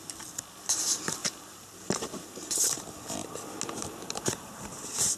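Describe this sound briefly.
Handling noises: scattered sharp clicks and taps with light rustling between them.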